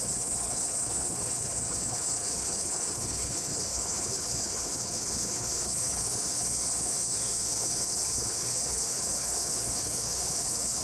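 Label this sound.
insects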